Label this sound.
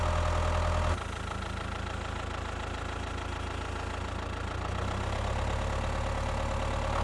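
truck engine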